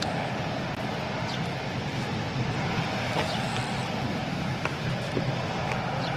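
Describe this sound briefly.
F-16 fighter jets taxiing with their jet engines running: a steady engine noise that holds level throughout.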